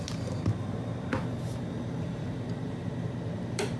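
Four short, sharp clicks, the loudest about a second in and the last near the end, over a steady low electrical hum.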